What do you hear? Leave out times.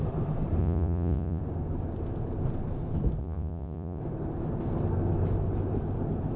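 Nishitetsu city bus running, heard from inside the cabin: a steady low diesel engine rumble with road noise.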